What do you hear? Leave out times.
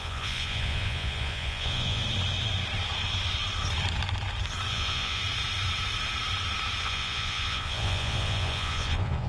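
Wind rushing over a GoPro's microphone during parachute canopy flight.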